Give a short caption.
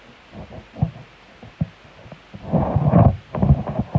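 Soft knocks and bumps from handling the filming phone against a plastic tub.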